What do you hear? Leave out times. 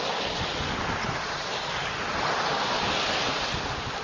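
Outbound 44 sailboat's hull driving through rough seas.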